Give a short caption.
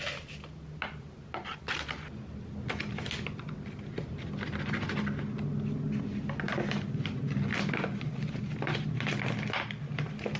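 A ceramic pour-over dripper and a glass mug clinking and knocking on a tabletop, with the paper coffee bag and paper filters rustling and crinkling as they are handled.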